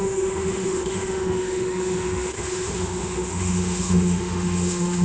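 Evinrude 115 two-stroke outboard motor running steadily as the boat cruises, over a steady rush of wind and water; its pitch sags slightly, and it grows louder about four seconds in.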